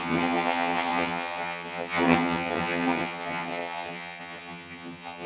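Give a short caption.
Water splashing and sloshing as a mesh keepnet full of carp is hauled out of the water, with irregular splashes.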